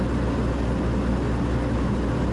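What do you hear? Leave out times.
1963 General Electric Thinline through-the-wall air conditioner running on high, heard close to its coil: a steady rush of fan airflow over a low compressor hum.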